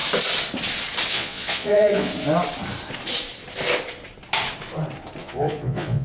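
About five short scrapes and knocks, the loudest near the start, from an empty metal hand truck being moved about on a concrete floor.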